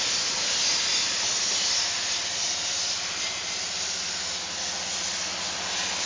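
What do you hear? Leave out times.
Automatic aerosol-can production line running: a loud, steady hiss over a faint low machine hum.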